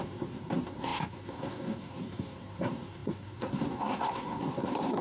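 Fingernails picking and scratching at packing tape on a cardboard box, making faint scattered scrapes and clicks that come thicker near the end.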